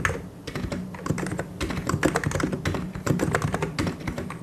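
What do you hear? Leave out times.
Two-handed typing on a mechanical keyboard.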